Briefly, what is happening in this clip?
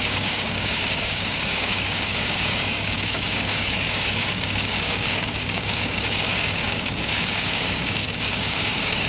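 Heavy rain hitting a moving car's windshield and roof, heard from inside the car as a steady hiss, with the low hum of the engine and tyres underneath.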